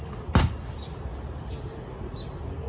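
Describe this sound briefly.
Basketball bounced on a concrete driveway.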